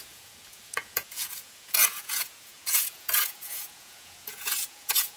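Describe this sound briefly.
A metal tool scraping and clinking on a hard surface in irregular bouts of short strokes, some with a brief metallic ring.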